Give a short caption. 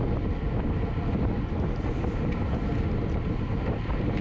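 Steady wind noise rushing over the microphone of a camera on a racing bicycle moving at speed, heaviest in the low end, with road and riding noise underneath.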